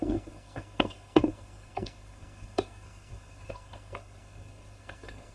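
Paper packaging being handled and unwrapped, with irregular crinkles, rustles and taps; the loudest crackle comes about one and a half seconds in.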